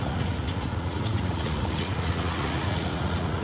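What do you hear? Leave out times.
Freight train wagons rolling past: a steady rumble of steel wheels on the rails, with a quick clickety-clack as the wheels cross the rail joints.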